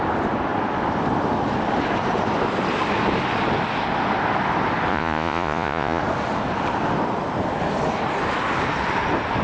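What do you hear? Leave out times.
Airbus A380 on final approach, its four jet engines giving a steady rushing roar with a faint steady whine, slowly growing louder as the plane nears.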